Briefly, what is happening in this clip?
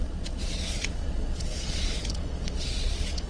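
Razor shaving stubble up close on a binaural microphone.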